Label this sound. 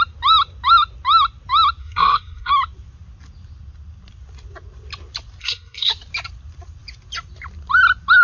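monkey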